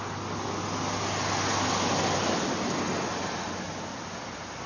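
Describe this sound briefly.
Road traffic passing: tyre and engine noise of several vehicles rising and fading one after another.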